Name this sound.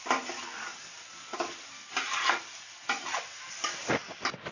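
spatula stirring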